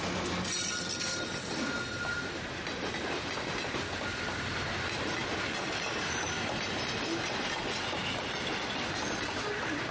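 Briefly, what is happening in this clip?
Loaded stone cars of a freight train rolling past close by: a loud, steady rumble with the wheels clicking and clacking over the rails.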